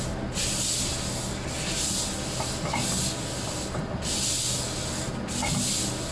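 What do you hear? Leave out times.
A paper towel rubbed briskly back and forth over a bamboo cutting board, a steady rhythm of dry swishing strokes.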